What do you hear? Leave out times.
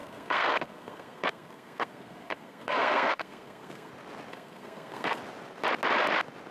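Irregular short bursts of crackling noise in the cockpit headset intercom.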